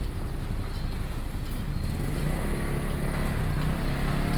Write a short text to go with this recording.
At the station exit, Bird calls, Traffic Sound, Binaural recordings, Sony PCM D50 + Soundman OKM II